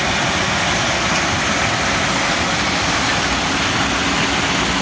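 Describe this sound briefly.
John Deere combine harvesting corn, its engine and threshing machinery running steadily as it comes toward and alongside.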